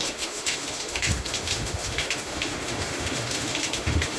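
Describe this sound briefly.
Steady rain falling.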